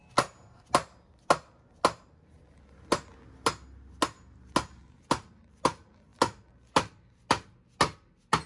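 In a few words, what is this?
hammer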